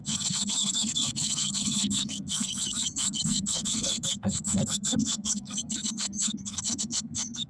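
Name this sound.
bird nestlings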